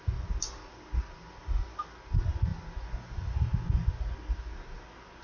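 Computer mouse clicking: one sharp click about half a second in and a quick pair near the end, with scattered faint low thumps in between.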